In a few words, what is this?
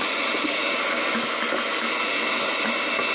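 vacuum cleaner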